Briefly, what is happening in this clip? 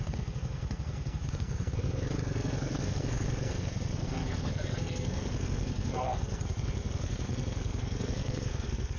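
Trial motorcycle engine ridden at low speed up a rocky path, the revs rising and falling as the throttle is worked.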